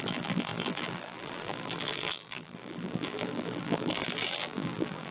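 Ratchet wrench clicking in short runs as bolts are tightened, with small metal clinks of tools. A steady low hum sets in about one and a half seconds in.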